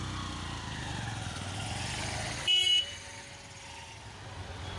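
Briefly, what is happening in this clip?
Vehicle engines running close by.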